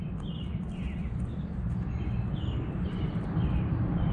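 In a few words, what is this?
songbird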